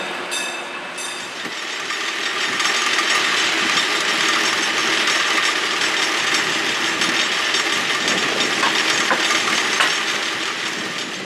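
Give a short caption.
San Francisco cable car running along its rails: a steady rattling rumble from the car and its track.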